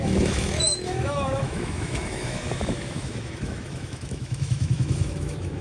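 A small motorcycle engine running at the kerb, its low rumble rising and falling unevenly towards the end.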